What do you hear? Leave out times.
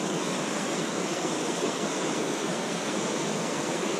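Steady rushing of a creek's flowing water.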